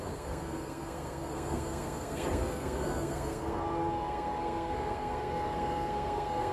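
Ship under way: the steady low rumble of its engine mixed with wind and sea rushing past the bow. A steady whine joins in about three and a half seconds in.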